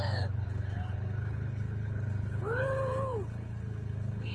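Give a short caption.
Side-by-side UTV engine running steadily.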